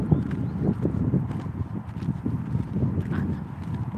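Footsteps on dirt and dry weeds, with irregular low thumps and rustling from the handheld phone moving as he walks.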